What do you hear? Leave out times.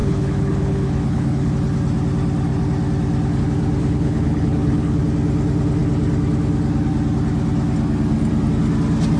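Dodge Charger SRT 392's 6.4-litre HEMI V8 idling steadily through a Borla cat-back exhaust after a cold start, with no revving.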